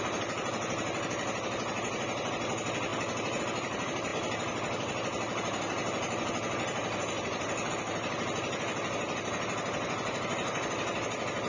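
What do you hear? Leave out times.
A small engine running steadily at an unchanging speed.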